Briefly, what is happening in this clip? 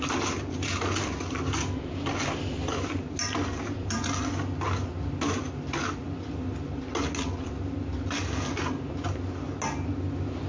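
Wire balloon whisk stirring a thick melted butter, cocoa and brown sugar mixture in a stainless steel bowl, with irregular light clinks and scrapes of the wires against the metal. The sugar is being whisked until it dissolves. A faint steady low hum sits underneath.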